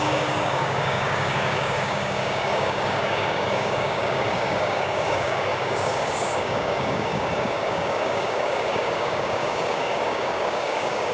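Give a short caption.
Diesel-hauled freight train of loaded log wagons passing.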